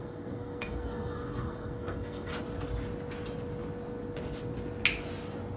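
A few faint knocks and shuffles as an actor moves props about a wooden stage, then one loud, sharp snap about five seconds in, over a faint steady hum.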